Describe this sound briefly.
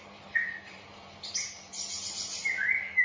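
Straw-headed bulbul (cucak rowo) singing: bursts of rich, bubbling, warbled phrases with brief pauses between them. A faint steady hum runs underneath.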